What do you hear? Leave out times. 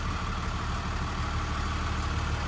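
2008 Peterbilt 335's 6.7-litre diesel engine idling steadily.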